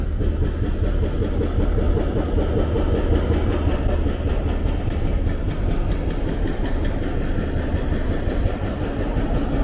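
Busy city street ambience: a steady low rumble of traffic engines under a constant wash of general street noise.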